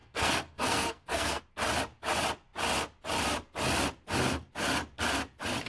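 Cordless drill driving a hole saw up into wooden ceiling boards, run in short, evenly spaced bursts, about three a second.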